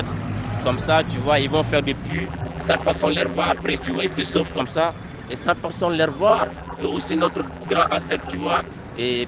Bamako, Mali - Bamako - "Tu vois..."
Bamako - Mali
Devant la cathédrale du Sacré Cœur - rencontre inattendue